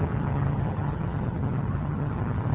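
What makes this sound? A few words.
engine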